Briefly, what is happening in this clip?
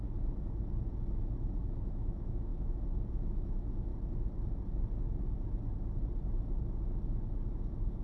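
Steady low rumble of a truck's engine heard from inside the cab while it sits in slow traffic.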